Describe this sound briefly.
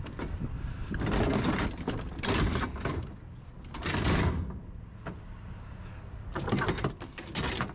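A plastic-bodied Greenworks electric pressure washer being set down and shoved into a pickup bed on top of metal wire shelving, giving several separate bursts of clattering and scraping.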